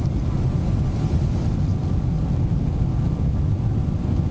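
Steady low rumble inside the cabin of a jet airliner on final approach to land: engine and airflow noise carried through the fuselage.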